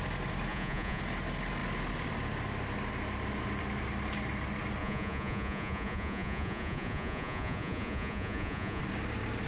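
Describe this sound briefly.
Linde forklift's engine running steadily at low speed as the truck manoeuvres.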